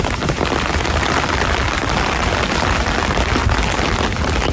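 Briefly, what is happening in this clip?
Steady rain falling, with many scattered louder drops ticking out above the hiss.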